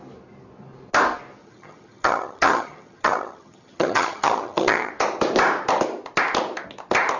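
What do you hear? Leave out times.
A slow clap that builds.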